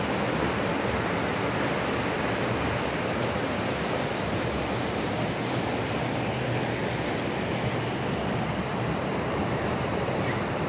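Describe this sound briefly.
Steady rush of turbulent river water surging through a dam, with wind on the microphone.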